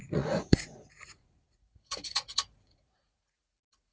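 A wooden 4x4 post being shifted on its base board, scraping with a sharp knock, followed by a quick run of clicks from a tape measure being pulled out.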